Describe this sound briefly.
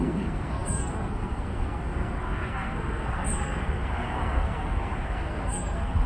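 Steady outdoor background noise: a low rumble with a hiss above it, unbroken and without distinct events.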